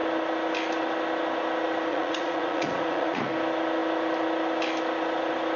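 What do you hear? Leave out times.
Warner & Swasey #3 ram-type turret lathe running with a steady hum of several fixed tones. Sharp clicks and clunks from its handles and turret as the ram is worked by the capstan handwheel.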